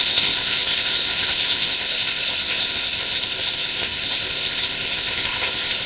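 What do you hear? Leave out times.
Chicken sizzling as it browns in an enameled cast iron Dutch oven: a steady frying hiss.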